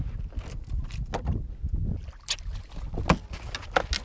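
Wind buffeting the microphone with a steady low rumble, broken by several short sharp sounds of water and handling at the side of a bass boat as a fish is landed by hand, the loudest a little over three seconds in.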